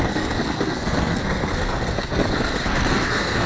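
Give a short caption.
Human-powered pedal car on the move, heard from a camera inside its shell: steady wind noise on the microphone over a dense, continuous rattle of the vehicle running along the track.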